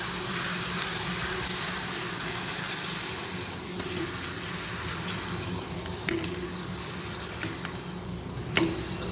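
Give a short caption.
Homemade pappadam (urad-dal wafer) frying in hot oil: a loud hissing sizzle that starts as it goes in and slowly dies down, with a couple of sharp clicks.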